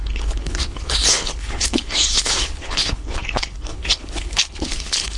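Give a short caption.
Close-miked eating of roasted chicken wings: the crisp skin crunches under bites, with continuous chewing and lip smacking, a dense run of small crackles and clicks.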